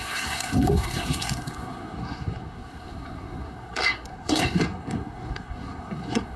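Water running, cutting off about one and a half seconds in, then a few sharp knocks and clatters, the loudest a double knock about four and a half seconds in.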